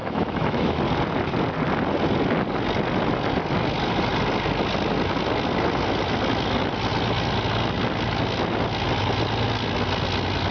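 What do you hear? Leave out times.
The V12 diesel engine of a DT-30P Vityaz articulated tracked amphibious vehicle running steadily as the vehicle drives off the bank into the water.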